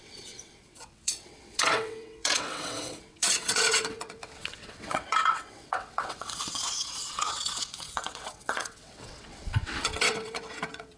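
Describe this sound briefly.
Fly press driving a chisel into a red-hot iron bar in a series of sharp metallic clanks, with tongs and steel clinking between strokes.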